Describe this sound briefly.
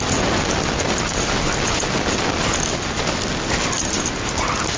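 Siberian husky playing in snow.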